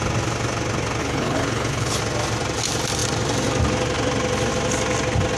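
A vehicle engine idling with a steady hum. A few sharp clicks sound around the middle, and two low thumps come later.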